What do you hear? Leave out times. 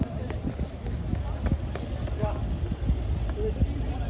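A slow-moving Mercedes G-Class SUV passing close by with a steady low rumble, mixed with footsteps, phone-handling knocks and scattered voices of people nearby.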